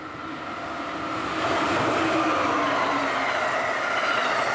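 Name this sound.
train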